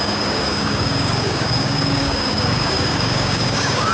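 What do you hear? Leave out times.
Pickup truck fording a shallow river: its engine running low under a steady rush of splashing, flowing water.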